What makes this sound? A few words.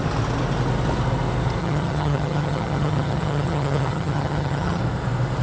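tractor engine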